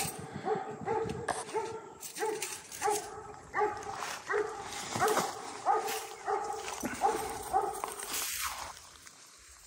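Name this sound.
dog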